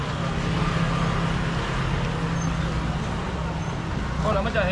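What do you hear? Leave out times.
Busy street-market ambience: a steady low engine-like hum under a haze of background chatter.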